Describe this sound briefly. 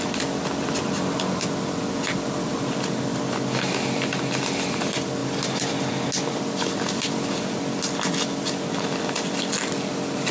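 Origami paper being folded and creased by hand: faint, irregular small crackles and clicks of paper under the fingers, over a steady low hum.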